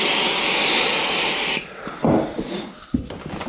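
Aerosol can of brake cleaner spraying in one steady hiss for about two seconds, cutting off sharply, followed by quieter rubbing as a rag wipes the tyre.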